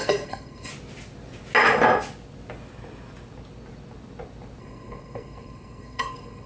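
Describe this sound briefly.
Kitchen dishes and utensils clattering: a short rattle.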